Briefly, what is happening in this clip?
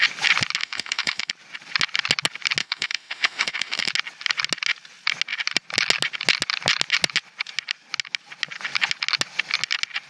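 Mountain bike rattling and clattering over rock and loose dirt: rapid, irregular knocks and rattles from the bike, with a steady hiss of tyres on the trail.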